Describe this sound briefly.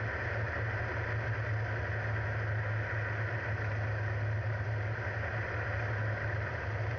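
Single-engine piston airplane's engine and propeller, heard from inside the cockpit as a loud, steady drone on final approach and touchdown.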